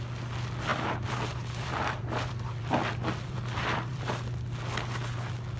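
Sudsy sponges squeezed and wrung by hand in a bowl of dish-soap foam, making wet squelching, crackling squishes about twice a second from about half a second in.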